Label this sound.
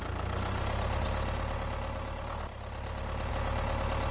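tractor engine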